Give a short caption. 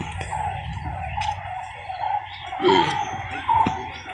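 Birds calling in the background.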